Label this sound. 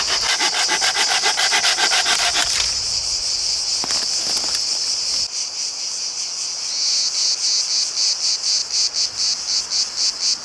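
hand saw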